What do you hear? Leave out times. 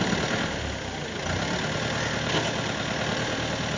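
New Holland farm tractor's diesel engine running steadily as the tractor pushes and levels soil with its front blade.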